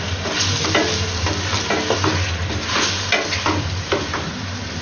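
Raw chicken pieces sizzling in hot ghee in an aluminium pot while a wooden spatula stirs them, scraping and knocking against the pot every second or so. The chicken is at the searing stage, fried until the meat turns white.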